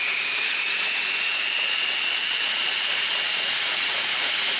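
Mitochiba CH100 electric food chopper running at full speed, puréeing mango pieces with sweetened condensed milk. The motor gives a loud, steady high whine whose pitch creeps up a little over the first couple of seconds.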